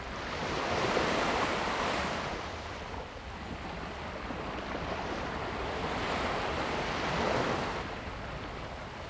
雙口, Lieyu Township - Sound of the waves
Sound of the waves, At the beach
Zoom H2n MS+XY
福建省, Mainland - Taiwan Border